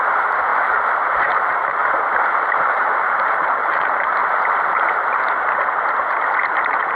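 Water rushing and churning around a rider sliding down a plastic water slide tube, a steady hiss with a few small scattered knocks.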